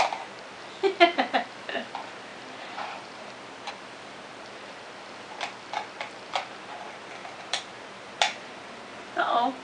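Small plastic toy spoons clicking and tapping against a plastic cup as a toddler stirs: scattered single light clicks, with a short quick cluster about a second in.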